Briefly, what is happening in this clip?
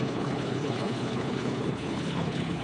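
Powerboat engines running steadily as boats speed through choppy inlet water, with waves splashing and wind buffeting the microphone.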